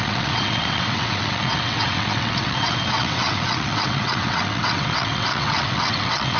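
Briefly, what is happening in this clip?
Engine of a tracked core-drilling rig running steadily.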